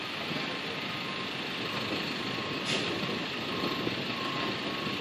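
Steady truck engine noise with a vehicle's reversing alarm beeping repeatedly, and a short hiss about two and a half seconds in.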